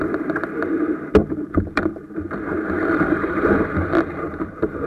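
Canoe being pushed off and launched: the hull scraping and water sloshing, with a few sharp knocks on the boat.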